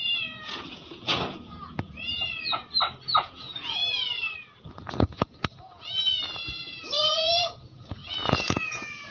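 Dog whining, a series of high, falling cries, with a few sharp clicks about halfway through.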